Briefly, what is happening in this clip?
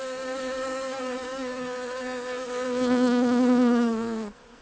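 A bee buzzing in flight: a steady drone with a clear pitch.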